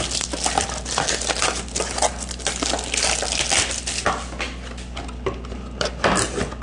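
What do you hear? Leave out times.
Packaging crinkling and tearing as a trading-card mini box is unwrapped and opened by hand.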